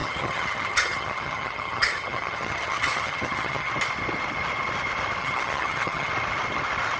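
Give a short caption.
Riding a motorcycle on an open road: the engine runs while wind and road noise rush over the microphone.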